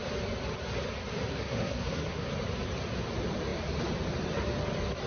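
Steady rushing of the Dordi river in flood, with wind buffeting the microphone.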